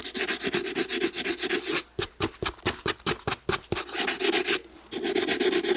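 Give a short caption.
Rust being scrubbed off rusted metal boot hardware.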